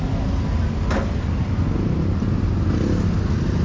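Steady low rumble of street traffic, motor vehicle engines running close by, with a sharp click about a second in.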